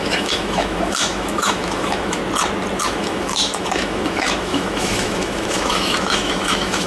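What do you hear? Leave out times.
Chewing and biting into pounded salad with blanched shrimp and crisp raw lettuce leaves: a run of irregular sharp crunches and wet chewing, with now and then a spoon clinking against the metal bowl.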